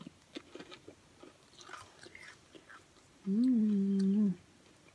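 Close-miked chewing and biting of fried chicken, with small wet mouth clicks. About three and a half seconds in, a closed-mouth hum, a one-second "mmm" from the eater, is the loudest sound.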